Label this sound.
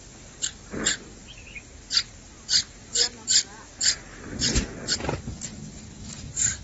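nestling bird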